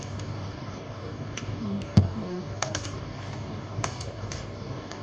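Scattered light clicks and taps of a hand and utensil against a stainless steel mixing bowl while working chicken wings in their marinade, with one louder knock about two seconds in.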